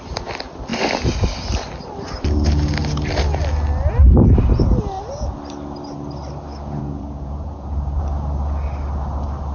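Footsteps on dry dirt ground for the first couple of seconds, then a steady low hum. A brief loud low thump comes about four seconds in.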